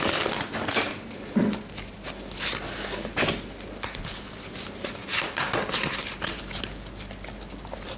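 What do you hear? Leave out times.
Foil Pokémon booster pack wrapper being torn open and crinkled by hand.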